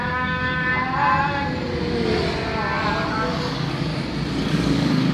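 Steady low rumble of a car's cabin, with a voice in the background.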